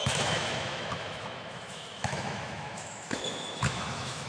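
Basketballs thudding on a gym floor, several separate bounces echoing in a large hall, with high squeaks from the court near the start and near the end.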